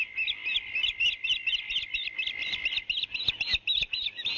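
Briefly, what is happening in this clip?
Ospreys calling at the nest: fast series of short, high chirps, repeated in bursts.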